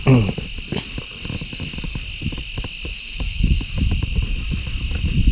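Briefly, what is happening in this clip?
A steady chorus of crickets trilling high and unbroken, over irregular low thumps and rustling from gear being handled and the net being lifted.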